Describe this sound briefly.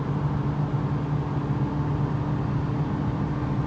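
Car driving through a road tunnel, heard from inside the cabin.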